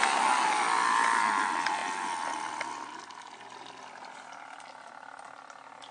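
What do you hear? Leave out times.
Brushed electric motor of a radio-controlled boat running at speed, a whine with the rush of water from its wake. It is loud as the boat passes close.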